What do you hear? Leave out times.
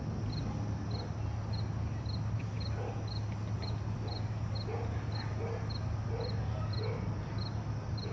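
Steady low hum overhead, which the recorder could not tell apart from a low airplane approaching.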